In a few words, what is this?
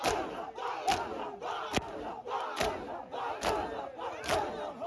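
chest-beating crowd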